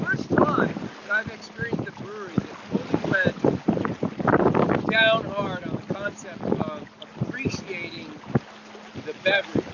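Men talking in conversation, with wind on the microphone, and a single sharp knock about eight seconds in.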